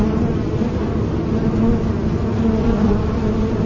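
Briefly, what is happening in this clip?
Many honeybees buzzing as they fly in and out at the entrance of their hive: a steady, dense hum of wingbeats.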